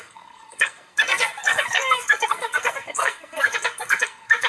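African wild dogs giving rapid, high-pitched squeaky twittering calls, many short chirps a second, starting about a second in.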